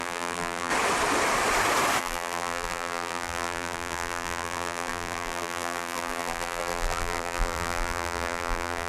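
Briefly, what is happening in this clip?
Waves washing onto a sandy beach.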